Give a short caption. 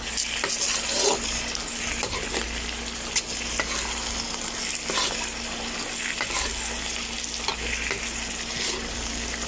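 Bitter melon and anchovy stir-fry sizzling in a wok, with a metal spatula scraping and clicking against the pan at irregular moments as it is stirred.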